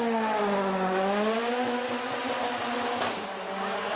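A Seven-style open sports car's engine pulling hard off the start line, held at high revs. Its note dips in pitch about a second in, then holds steady and fades slightly near the end.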